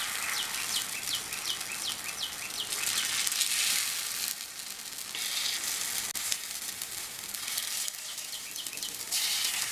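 Ghee sizzling in the wells of a paniyaram pan as ghee appams are turned one by one with a wooden stick. The sizzle swells louder several times and then eases back.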